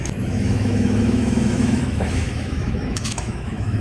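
A motor vehicle engine running steadily, a little louder in the first two seconds, with a few light metallic clicks of a steel tool against a valve spring retainer.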